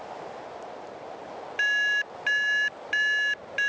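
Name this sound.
variometer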